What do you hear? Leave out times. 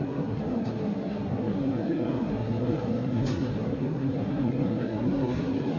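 Sanriku Railway diesel railcar pulling away from a station, heard from the cab.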